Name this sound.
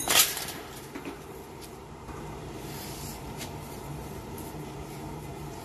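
hum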